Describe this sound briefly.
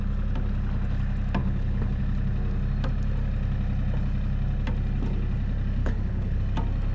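An engine idling steadily with a low, even hum, with scattered sharp clicks over it.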